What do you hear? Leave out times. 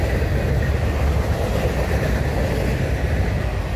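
Freight train cars rolling past close by: a steady rumble with wheel clatter on the rails.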